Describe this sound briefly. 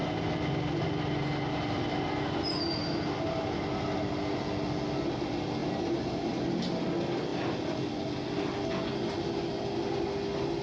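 Metal lathe running with its four-jaw chuck spinning, a steady mechanical drone with a hum of several steady tones.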